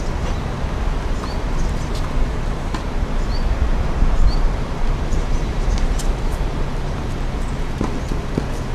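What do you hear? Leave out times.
Steady low wind rumble on the microphone of an outdoor tennis court, with scattered faint knocks and a few short high chirps.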